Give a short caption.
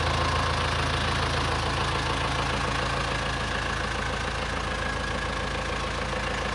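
Renault Ares 550 RX tractor's diesel engine idling steadily.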